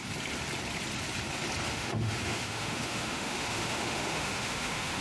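Steady hiss of wind and sea on an open fishing-boat deck, with one dull thump about two seconds in.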